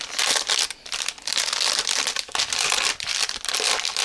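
Plastic packaging crinkling and rustling in irregular bursts as it is handled and pushed into place.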